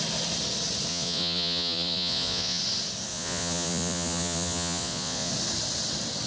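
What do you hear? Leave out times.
High-pressure water jet blasting the inside of an aluminium engine oil sump.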